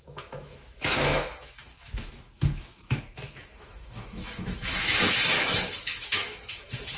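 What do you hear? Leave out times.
Door and handling knocks in a small tiled room.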